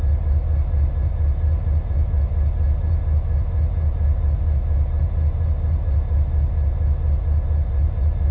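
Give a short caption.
Norfolk Southern SD40-2 diesel locomotive blowing its multi-note air horn as a grade-crossing warning.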